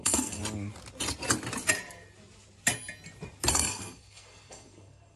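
Electroplated nickel silver (EPNS) cutlery and tableware clinking and rattling against each other as a hand rummages through a box of it, with clusters of clinks between one and two seconds in, a sharp one near three seconds and a louder clatter just before four seconds; one piece rings briefly.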